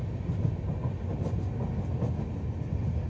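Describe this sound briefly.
Passenger train running steadily, heard from inside the coach at an open barred window: a continuous loud rumble of the wheels on the track.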